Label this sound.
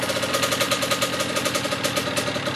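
dirt bike engine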